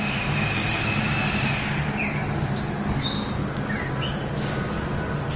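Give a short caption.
Outdoor ambience: birds chirping in short scattered calls over a steady low hum.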